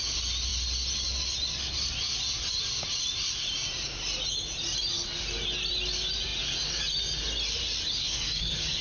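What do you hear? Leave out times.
A flock of wild parrots screeching and chattering in a treetop: a dense, unbroken din of shrill calls.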